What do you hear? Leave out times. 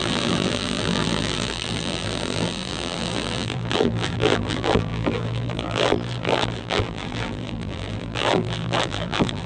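Tap water running over taro leaves in a sink.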